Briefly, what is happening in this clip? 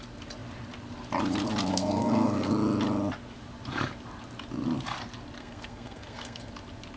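Small dogs play-growling in repeated bursts while tugging a plush toy between them.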